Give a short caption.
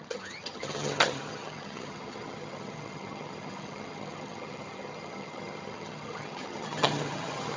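Two warm Honda EU2000i four-stroke inverter generators being recoil pull-started one after the other without choke.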